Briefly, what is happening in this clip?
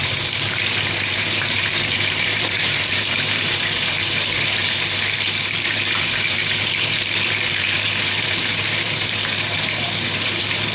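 Hot oil sizzling steadily as food fries in a pan.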